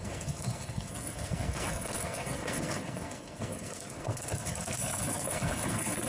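Mountain bike clattering over a rocky trail, with a run of knocks and rattles that grows louder as the bike comes closer.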